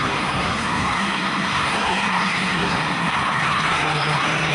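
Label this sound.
racing kart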